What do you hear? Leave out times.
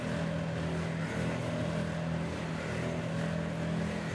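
Oil expeller machine running under power: a loud, steady mechanical drone with a strong low hum.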